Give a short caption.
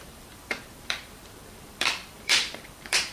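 A run of sharp plastic clicks: the Mlais M9 Plus smartphone's snap-on back cover being pressed onto its clips around the edges.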